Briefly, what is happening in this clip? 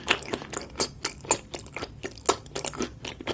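Close-miked chewing of raw seafood, a steady run of wet clicks and smacking mouth sounds with occasional louder crunches.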